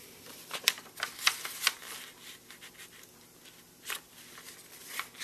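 A sheet of white paper rustling and crackling as it is folded in half edge to edge, with several crisp crackles in the first two seconds and another about four seconds in.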